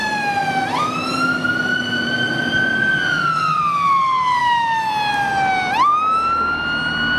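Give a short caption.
Fire engine's diesel engine running and growing louder as it pulls away.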